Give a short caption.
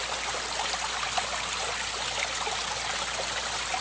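Aquarium water trickling and splashing steadily, with a constant low hum underneath.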